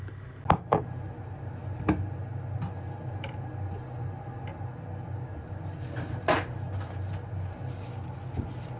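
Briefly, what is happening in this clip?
Kitchen food-prep sounds: scattered sharp clinks and knocks of a glass salad bowl and utensils being handled, over a steady low hum.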